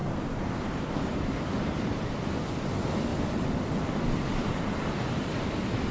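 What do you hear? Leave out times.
Steady rush of ocean waves and surf, an even wash of noise that swells gently without breaking off.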